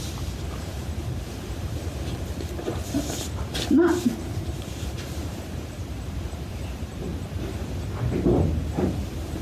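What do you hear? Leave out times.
Scattered soft rustles and light clicks of a lead rope and harness fittings being handled as the rope is threaded through a miniature horse's driving harness.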